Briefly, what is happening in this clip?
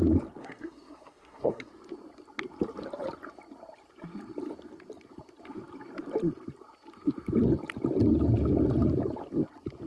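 Muffled underwater sound from a submerged phone.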